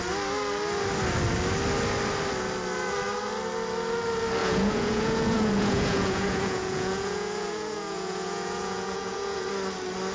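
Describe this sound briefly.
Tarot 250 mini quadcopter's brushless motors and 5030 props whining, heard through its onboard camera, the pitch wavering with throttle. Several swells of wind rush on the microphone.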